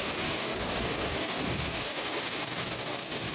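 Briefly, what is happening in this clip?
Hurricane wind and torrential rain: a steady hiss of heavy rain, with uneven gusts rumbling and thumping on the microphone.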